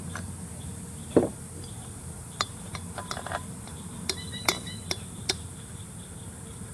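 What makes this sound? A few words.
air rifle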